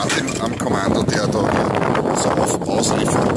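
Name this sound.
wind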